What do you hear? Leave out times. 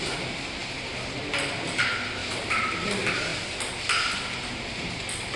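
Celluloid-type table tennis ball clicking off the table and the rubber paddles during a doubles rally.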